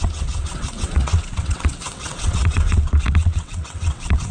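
A rapid, fairly even run of clicks, with repeated bursts of low thumping.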